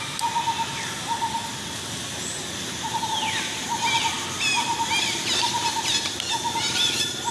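Wild birds calling: a short trill repeated about once a second, joined from about three seconds in by higher chirps and falling whistles, with two sharp clicks in the second half.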